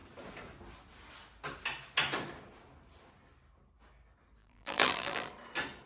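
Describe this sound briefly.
Irregular clanks, knocks and scrapes from the mower deck and its linkage being handled and fitted by hand under a John Deere 275 lawn tractor.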